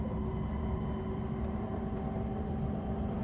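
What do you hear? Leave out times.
Kawasaki Heavy Industries C151 metro train heard from inside the car while running along the line.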